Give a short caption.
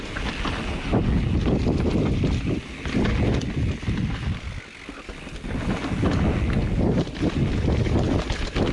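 Wind rushing over the camera's microphone on a mountain bike descending a dirt trail, mixed with tyres rolling over dirt and the bike rattling over rocks and roots.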